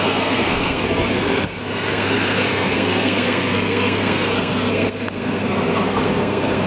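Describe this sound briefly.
Aerosol can of silicone lubricant spray hissing steadily as it sprays through its thin extension straw.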